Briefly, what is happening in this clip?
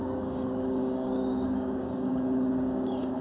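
A motor engine droning steadily.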